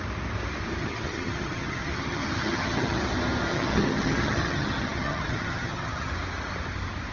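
Steady workshop background noise: a low hum under an even hiss, swelling a little in the middle, with one short knock about three and a half seconds in.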